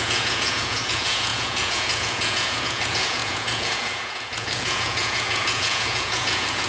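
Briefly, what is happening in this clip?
Speed bag punched at a very fast, continuous pace, the bag drumming against the rebound board in a dense rapid rattle.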